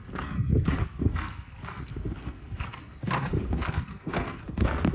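Hoofbeats of a ridden horse running on sand, a steady rhythm of about two to three beats a second.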